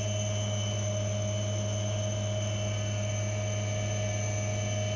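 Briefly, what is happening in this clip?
HAL Dhruv twin-engine helicopter in flight, heard from on board.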